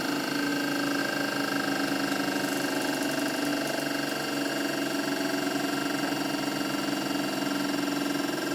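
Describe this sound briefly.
Hydraulic press's pump motor running steadily while the ram crushes a motorcycle helmet under rising load.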